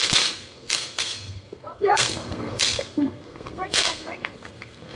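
Bang snaps (snap-pop poppers) thrown onto a concrete driveway, cracking sharply one after another: a quick burst of three near the start, then single and paired pops every second or so.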